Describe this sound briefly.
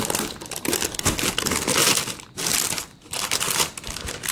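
Baking paper crinkling and rustling in a run of bursts with short breaks as it is handled and peeled away from a crisp roasted-vermicelli kunafeh.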